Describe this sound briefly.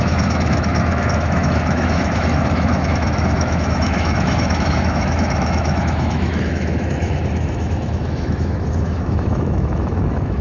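Self-propelled windrower running steadily while it mows alfalfa: a constant engine hum under the noise of the cutting header.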